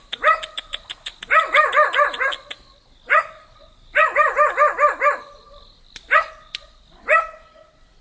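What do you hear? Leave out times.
A small dog barking repeatedly, high-pitched. Quick runs of several barks alternate with single barks throughout.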